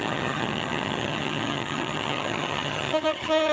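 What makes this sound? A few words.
truck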